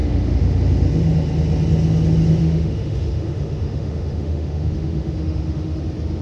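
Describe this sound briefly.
Mercedes-Benz Citaro O530 city bus diesel engine and drivetrain heard from inside the passenger cabin as a low rumbling drone.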